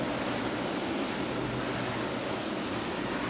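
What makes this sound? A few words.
freight train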